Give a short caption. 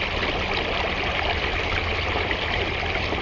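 Small stream running steadily, an even rushing trickle of water splashing over stones.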